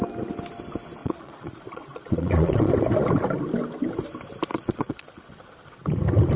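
Scuba diver breathing through a regulator underwater: a faint hiss on each inhale, then a gurgling rush of exhaled bubbles lasting about two seconds, twice.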